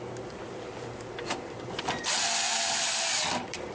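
A small power screwdriver runs once for about a second and a half, driving in the screw that secures the controller card's bracket to the server chassis. A few small metallic clicks come before and after it.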